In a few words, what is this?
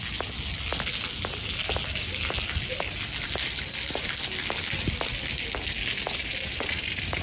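rain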